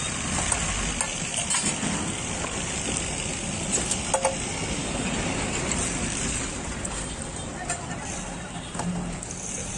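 Beaten egg and oil sizzling on a large flat iron tawa while a steel ladle spreads the egg, with a few sharp clinks of the ladle on the metal.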